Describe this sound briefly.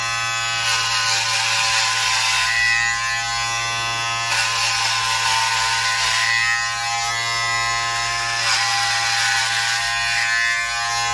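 Electric hair clippers buzzing steadily while shaving long hair down to a buzz cut.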